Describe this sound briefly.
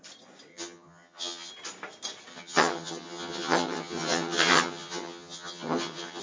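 Scuffling and a string of sharp knocks and rattles as a calf held in a metal headgate is handled by the nose.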